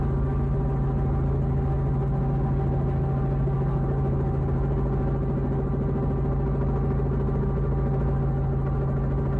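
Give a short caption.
A vehicle engine idling steadily: a loud, constant low hum with overtones that holds one pitch throughout.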